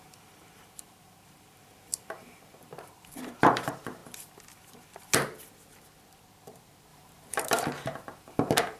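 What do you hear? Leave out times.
Scattered handling noises as fingers work thin telephone wires into a crimp inside a gel-filled plastic cable repair joint.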